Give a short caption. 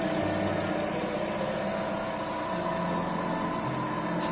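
Steady machine running with an even, engine-like hum.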